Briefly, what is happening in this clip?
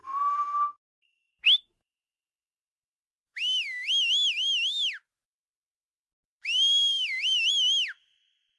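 A person whistling in separate whistles with silence between them.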